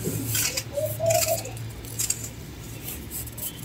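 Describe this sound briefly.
Wooden hand churner (rai) spun back and forth between the palms in a steel bowl, whisking buttermilk and gram flour: faint, irregular swishing and clicking of the stick against the bowl.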